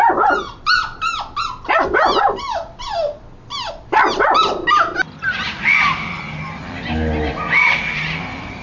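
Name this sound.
animal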